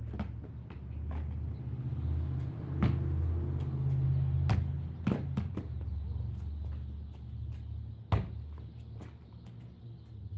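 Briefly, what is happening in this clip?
Basketball bouncing on a concrete driveway.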